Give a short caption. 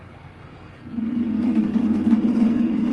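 Low rumbling hum from the TV's speakers, part of the DVD menu's sound.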